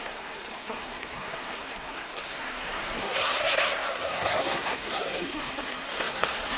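Tent door zipper being unzipped in one long pull of about two seconds, a buzz that wavers in pitch, followed by short rustles of tent fabric near the end.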